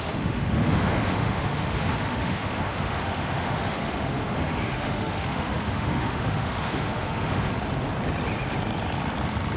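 Steady wind and choppy water around a small fishing boat on open water, with a low, even rumble underneath.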